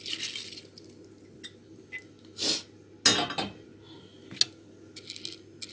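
Rinsed rice poured from a glass bowl into a glass baking dish and spread level with a utensil: clinks and scrapes against the glass, loudest a sharp clink about three and a half seconds in.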